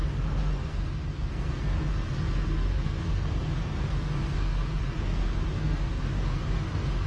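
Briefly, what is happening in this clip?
Cabin noise on the flight deck of an Airbus A319 taxiing: a steady low rumble from the engines at taxi idle, with a faint hum over it.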